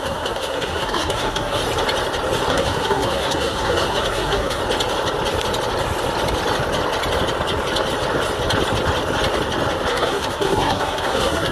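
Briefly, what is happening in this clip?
Tractor engine running under load with a New Holland 644 round baler picking up and rolling hay, a steady mechanical running noise.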